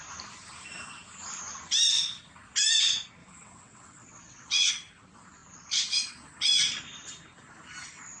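Five short, high-pitched animal calls, about a second apart, over a faint steady high drone.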